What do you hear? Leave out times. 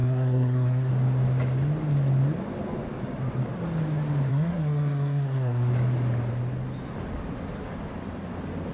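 Motorboat engines droning.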